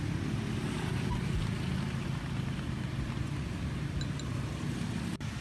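Steady low rumble of street traffic with motorbike engines.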